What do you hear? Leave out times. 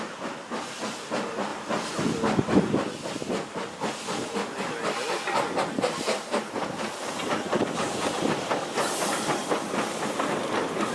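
Hudswell Clarke 0-6-0 saddle tank steam locomotive hauling a goods train past, with rhythmic exhaust beats and hissing steam from its cylinders. It gets louder as it comes closer.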